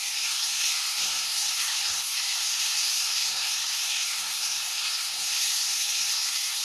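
Potatoes, flat beans and spice paste frying in oil in a steel kadai, a steady sizzle, while a metal spatula stirs them with a few faint scrapes and knocks against the pan.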